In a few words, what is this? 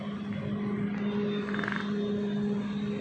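diesel engine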